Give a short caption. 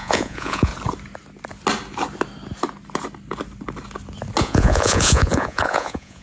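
Hands handling small plastic toys: a plastic jar's screw lid twisted and pieces clicking, knocking and rustling in irregular bursts, with short quiet gaps.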